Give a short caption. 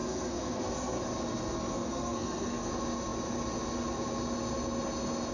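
620 mm paper slitting and rewinding machine running steadily: a continuous mechanical drone with several steady tones from its motor and rollers as the paper web is slit and wound onto rolls.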